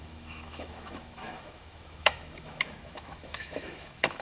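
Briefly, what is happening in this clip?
Plastic wiring-harness connectors and loose harness wiring handled by hand: scattered sharp clicks and light rattles.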